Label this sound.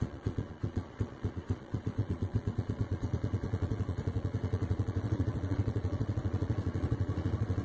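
scooter engine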